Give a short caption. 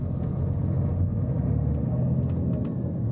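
Motor vehicle engine running with a steady low drone.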